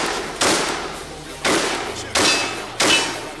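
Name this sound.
gunshot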